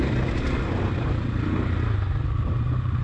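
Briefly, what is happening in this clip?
Husqvarna 501 single-cylinder four-stroke dual-sport motorcycle engine running under way on a dirt trail, its revs rising and easing with the throttle.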